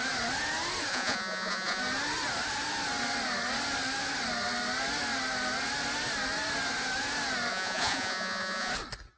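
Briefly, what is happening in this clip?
Brushless motors and propellers of a GEPRC CineLog35 3.5-inch cinewhoop FPV drone buzzing in flight.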